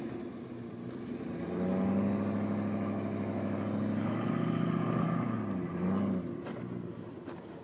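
Jeep Grand Cherokee WJ engine revving hard under load as the SUV climbs a steep dirt slope. The note rises about one and a half seconds in, holds steady for several seconds, then dips and drops away near the end.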